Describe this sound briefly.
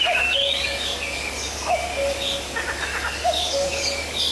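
Wild birds chirping and singing, many quick high chirps and trills, with a low call repeating at an even pace under them.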